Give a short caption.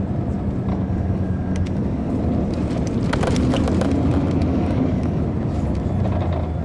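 Detroit Diesel Series 60 diesel engine of a 2002 MCI D4000 coach, heard from the back of the cabin.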